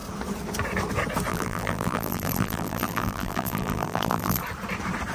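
A pit bull panting steadily after exercise.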